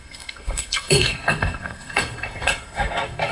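A metal fork clinking and scraping against a plate of food: a run of irregular clicks and knocks starting about half a second in.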